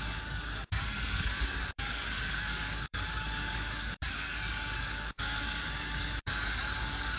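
Steady background hiss, cut by brief silent drop-outs about once a second.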